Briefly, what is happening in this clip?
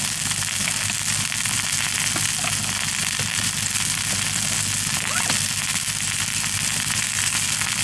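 Bacon-wrapped chicken and potatoes sizzling in a cast-iron skillet over a wood campfire, with the fire crackling: a steady hiss dotted with many small pops.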